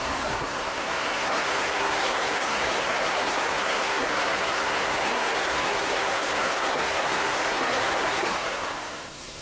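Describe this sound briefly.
Creek water running through and over a beaver dam.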